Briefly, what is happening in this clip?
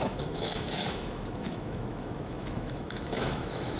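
A knife slitting the packing tape on a large cardboard box, with cardboard scraping and rubbing and several sharp knocks.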